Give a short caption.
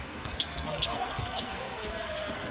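Basketball game ambience in a gym: a steady crowd murmur with faint distant voices, broken by short sneaker squeaks and ball bounces from play on the court.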